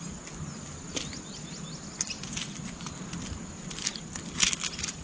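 Near-quiet outdoor ambience: a faint steady high-pitched whine, with scattered soft clicks and ticks, a few louder ones about four and a half seconds in.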